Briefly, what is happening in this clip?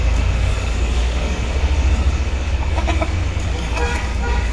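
Kadaknath roosters clucking.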